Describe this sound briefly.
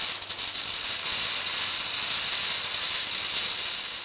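MIG welding arc crackling and hissing as a steel seam is welded.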